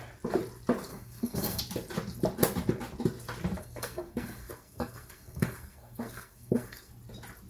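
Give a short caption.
Scattered light clicks and taps of kitchen utensils and containers being handled at a counter during food preparation.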